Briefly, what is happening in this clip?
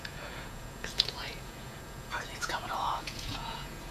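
A person whispering, breathy and unvoiced, with a few sharp clicks among it.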